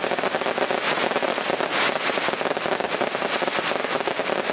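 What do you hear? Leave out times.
Daylight aerial fireworks: a dense, unbroken barrage of many small firecracker bangs merging into one even, loud crackle.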